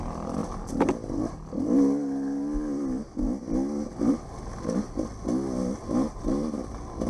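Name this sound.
dirt bike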